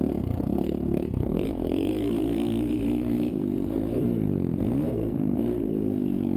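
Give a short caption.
Motocross dirt bike engine heard on board, revving up and dropping back again and again as the rider opens and closes the throttle around the track.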